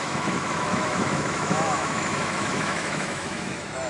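Model T Ford running along a street, heard from inside the open car: a steady engine and road rumble.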